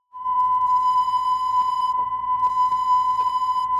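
Loud, steady 1 kHz sine test tone, starting about a third of a second in after silence. It is the reference tone that goes with colour bars when a broadcast station signs off the air.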